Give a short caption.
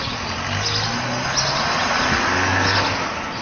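Street ambience of passing cars and birds chirping.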